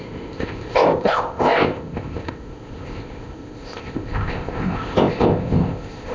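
Nylon backpack pocket being zipped shut. A few short, loud yelp-like sounds with bending pitch come about a second in and again near the end; these may be an animal rather than the zip.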